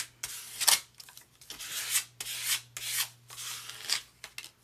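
Paper being rubbed flat with a small hand-held smoothing tool, pressing down a freshly glued sheet: a run of short scraping strokes, about two or three a second, the loudest about a second in.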